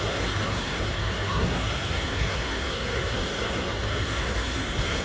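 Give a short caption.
Steam locomotive Tornado, an LNER Peppercorn A1 Pacific, letting off steam with a steady hiss and no exhaust beats.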